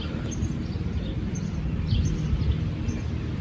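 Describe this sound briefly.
Footsteps of leather-soled Allen Edmonds Strand cap-toe oxfords on a concrete sidewalk.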